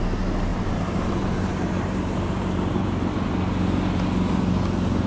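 Steady low motor hum with a rushing noise over it, starting suddenly just after the start.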